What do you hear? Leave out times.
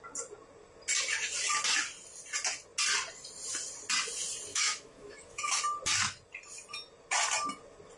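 A metal utensil clinking and scraping against a steel wok full of seafood, in a dozen or so irregular strokes, some ringing briefly.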